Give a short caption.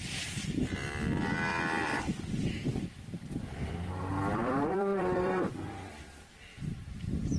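Cows mooing again and again.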